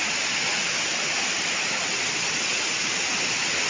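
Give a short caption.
Waterfall rushing steadily: an even, unbroken noise of water falling onto rocks and into a pool.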